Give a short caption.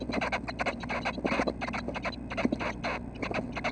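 Red-breasted nuthatch nestlings shifting about in the nest, a continuous busy rustling and scratching with many small clicks, heard close up inside the nest cavity.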